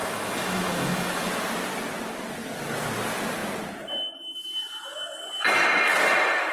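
Forklift at work: a steady hiss that fades out over about four seconds, then a thin high tone for about a second and a half, cut off by a sudden loud bang that rings and echoes for over a second.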